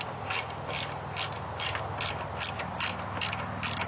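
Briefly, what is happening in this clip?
Hand socket ratchet clicking in quick runs of strokes as a bolt at a Subaru intercooler is turned.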